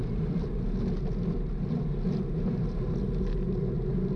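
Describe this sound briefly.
Wheels rolling on rough street asphalt: a steady rumble with scattered sharp clicks over cracks, and wind on the microphone.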